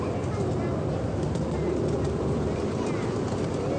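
Steady low rumble of a miniature ride-on train running along its track, with people talking faintly over it.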